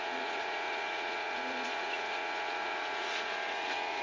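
Steady machine hum with several held tones, unchanging in level.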